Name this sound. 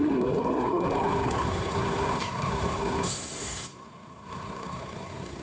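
disc sander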